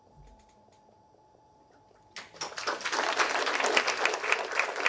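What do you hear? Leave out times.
Small audience applauding.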